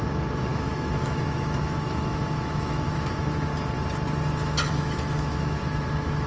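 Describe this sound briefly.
Vögele Super 1800-3i tracked asphalt paver running.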